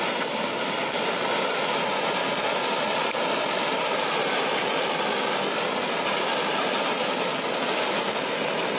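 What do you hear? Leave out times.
Miracle Fireworks Eliza Elephant ground fountain hissing steadily as it sprays a column of sparks.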